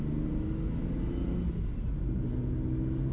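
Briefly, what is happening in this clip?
Nissan Skyline R32 GT-R's 2.6-litre inline-six, running a big single BorgWarner turbo in place of the factory twins, heard from inside the cabin while driving under load. The engine note climbs and falls back several times.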